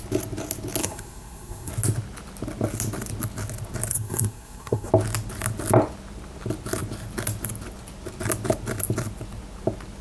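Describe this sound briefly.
Syrian hamster gnawing and crunching a piece of raw carrot right beside the microphone.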